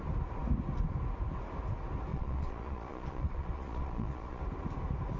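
Steady low rumble with a faint hum, and a few faint ticks as a screwdriver turns a screw into an air rifle's stock.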